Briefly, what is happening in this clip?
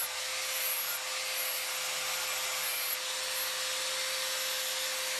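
Angle grinder running at steady speed, its abrasive disc grinding rust off the steel blade of a Japanese cleaver: one constant motor whine over a dense hiss of abrasion.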